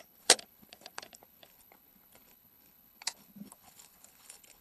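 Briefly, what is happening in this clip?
Cleaver chopping garlic cloves on a round wooden chopping board.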